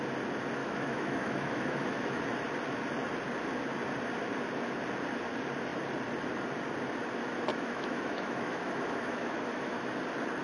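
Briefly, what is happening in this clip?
Torrential thunderstorm downpour driven by high wind: a steady, dense rushing noise of heavy rain that holds constant throughout.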